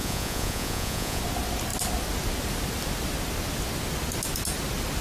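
Computer mouse button clicks over near-silent room tone: a single click about one and a half seconds in, then a quick run of clicks about four and a half seconds in.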